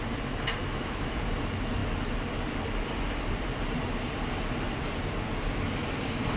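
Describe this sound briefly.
New York City Subway E train heard from inside the car: the steady rumble of steel wheels on the rails through the tunnel, with scattered clicks of wheels over rail joints.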